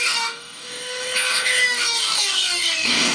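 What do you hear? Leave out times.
Handheld rotary tool with a cut-off disc grinding into a sheet-metal computer case, throwing sparks.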